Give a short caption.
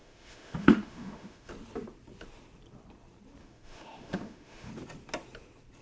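Metal hand-tool work on a scooter's front disc brake caliper.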